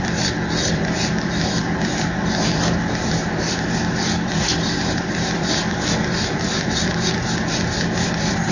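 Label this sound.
paintbrush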